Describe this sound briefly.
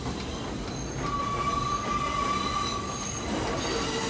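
New York City subway train rolling around a curve on elevated track, its steel wheels squealing against the rails.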